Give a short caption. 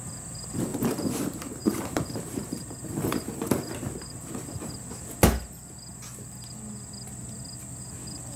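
Cloth rustling as clothes are handled.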